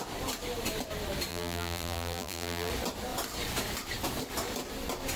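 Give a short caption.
Mutton karahi sizzling in a metal wok, with a slotted metal ladle scraping and clicking against the pan again and again as it is stirred, over the steady low noise of the gas burner.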